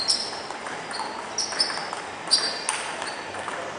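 Table tennis rally: a ping-pong ball clicking sharply off the table and the paddles, a string of quick ticks, some in close pairs as a bounce is followed by a hit.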